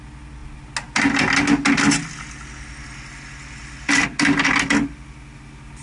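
Pioneer CT-W205R cassette deck's tape transport mechanism clicking and clattering in two short bursts, about half a second in and again about three and a half seconds in.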